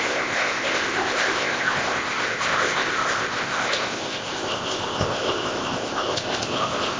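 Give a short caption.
A hailstorm: hailstones falling hard and striking the ground, bricks and surfaces. They make a dense, steady hiss full of sharp ticks from individual stones hitting.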